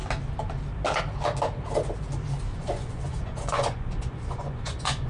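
Empty cardboard trading-card box handled with gloved hands and closed up: scattered rustling, scraping and light taps of cardboard, busiest about a second in and again near the end, over a steady low hum.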